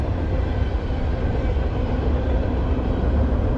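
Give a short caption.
Freight cars of a Norfolk Southern manifest train rolling past at speed, a steady noise of steel wheels on rail.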